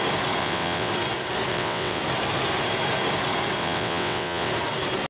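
Tu-22M3 bomber's jet engines (Kuznetsov NK-25 turbofans) running steadily: an even rushing noise with a thin high whine over it. It cuts off abruptly near the end.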